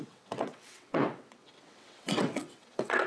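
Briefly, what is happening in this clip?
Hands rubbing, folding and pressing glued leather onto a plastic seat-belt buckle.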